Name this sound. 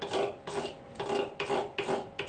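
spoon scraping bowl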